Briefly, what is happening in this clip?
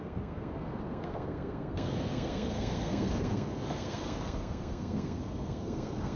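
Ocean surf breaking and washing, heard through steady wind buffeting on the GoPro's microphone.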